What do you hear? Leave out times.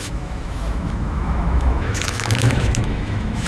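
Small plastic bag being handled and opened by hand.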